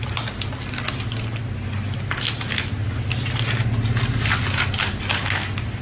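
Boiled leaf wrapping of a bánh chưng rustling and crackling in quick, irregular little clicks as hands peel it open, busiest in the middle, over a steady low hum.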